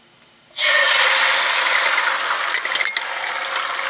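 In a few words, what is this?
frying egg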